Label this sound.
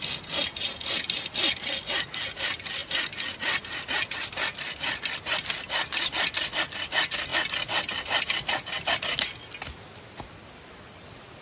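hand saw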